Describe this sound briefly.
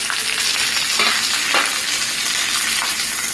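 Sliced onions sizzling in hot oil with whole spices in a metal kadhai, stirred with a flat steel spatula that clicks and scrapes against the pan now and then.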